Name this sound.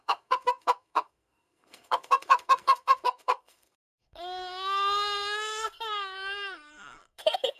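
chicken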